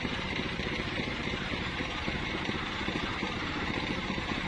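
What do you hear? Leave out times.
Engine-driven circular sawmill saw running steadily as its blade cuts sengon (albasia) wood: a constant engine drone under the whine of the spinning blade.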